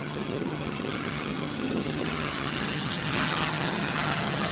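A Boeing 787 jet airliner on final approach with its landing gear down passes low overhead. Its engines make a steady rushing hum that grows louder and sharper as it nears, swelling about three seconds in.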